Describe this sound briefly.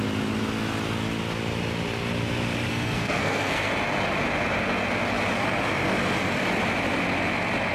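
Airbus A320-214 airliner's jet engines as it lands and passes close by.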